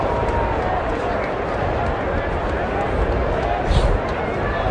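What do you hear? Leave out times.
Ballpark crowd murmur: a steady wash of many distant voices with scattered shouts and calls.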